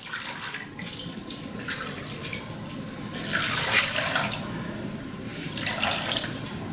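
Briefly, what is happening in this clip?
A towel wrung out over a plastic basin: water streams and splashes back into the basin in several bursts.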